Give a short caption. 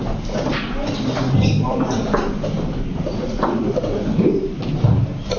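Chess tournament hall: irregular clicks of wooden chess pieces being set down and chess clock buttons being pressed at several boards, over a low murmur of voices.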